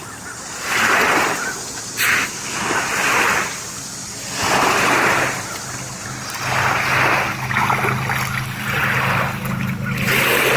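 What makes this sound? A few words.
lake waves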